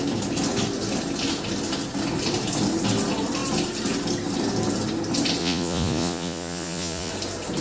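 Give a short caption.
Kitchen faucet running steadily, its stream splashing over hands and button mushrooms being rinsed in the sink.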